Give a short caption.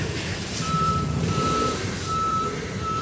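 Steel railway wheel sets being levered along a truck's steel bed with a crowbar.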